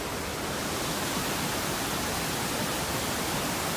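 Iguazu Falls cascade pouring down in a loud, steady, unbroken rush of water.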